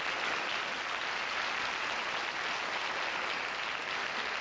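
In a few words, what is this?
audience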